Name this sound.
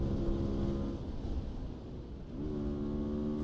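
motorcycle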